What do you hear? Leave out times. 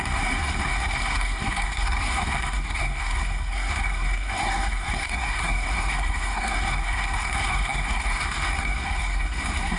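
2009 BMW R1200GS Adventure's flat-twin boxer engine running steadily at low speed as the bike climbs a dirt trail, with no pauses or sharp knocks.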